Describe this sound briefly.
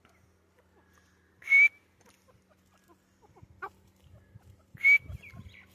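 Female grey francolin calling.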